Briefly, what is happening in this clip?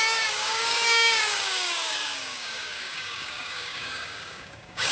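Handheld electric sander worked back and forth over a wooden door frame, its motor whine dipping and recovering with each stroke as it bears on the wood.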